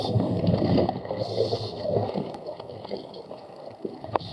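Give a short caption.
Underwater scuba breathing.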